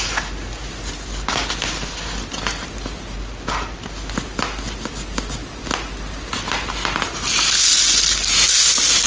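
Pink inflatable vinyl crab toy handled with plastic crinkles and clicks, then a loud rustling hiss in two waves near the end as its load of star-shaped glitter pours out onto the slime.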